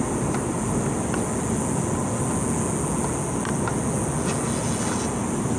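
Steady outdoor night ambience: a continuous high chirring of insects over a low, even rumble, with a few faint clicks.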